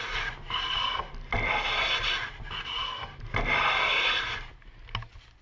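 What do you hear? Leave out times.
A metal bench plane cutting shavings off the edge of a wooden board: about a dozen long strokes in a steady rhythm.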